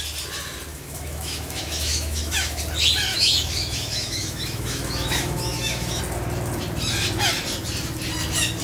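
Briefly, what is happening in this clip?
A large flock of parakeets with wings flapping again and again as birds flutter up and settle, over many short high-pitched calls.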